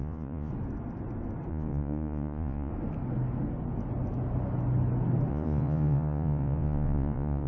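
Steady low mechanical hum over a rumbling noise, growing louder from about two and a half seconds in.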